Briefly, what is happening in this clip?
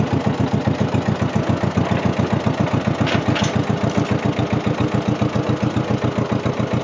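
Small crawler bulldozer's engine running steadily, with a few short sharp clicks.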